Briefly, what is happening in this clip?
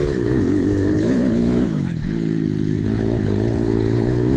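2007 Honda CRF250R's single-cylinder four-stroke engine under hard riding around a motocross track, revving up and dropping back again and again as the rider works the throttle and gears.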